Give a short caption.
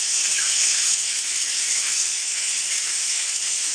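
Water with fried garlic and oil sizzling and bubbling in a hot nonstick frying pan: a steady hiss, the water having just gone onto the hot oil.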